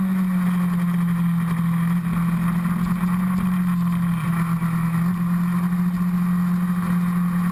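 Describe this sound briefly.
Honda CBR1000RR Fireblade's inline-four engine running hard on track, its pitch sagging and climbing slowly a few times as the throttle is eased and opened, with steady wind rush over the tank-mounted camera.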